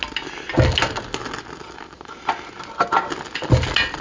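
Hand-operated fly press driving a chisel into a hot iron bar: two heavy metallic clunks about three seconds apart, with smaller clicks of the tooling between them. Excess punch lube is burning off the hot bar.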